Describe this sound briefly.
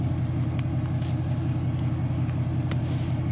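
Truck engine idling with a steady, even low rumble.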